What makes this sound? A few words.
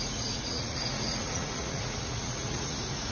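cricket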